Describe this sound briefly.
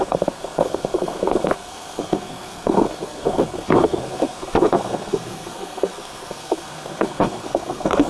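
Irregular knocking and rattling picked up close-up by a small camera mounted on an RC car, over a steady hiss.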